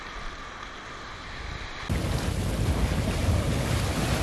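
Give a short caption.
Wind buffeting the microphone over surf washing in the shallows.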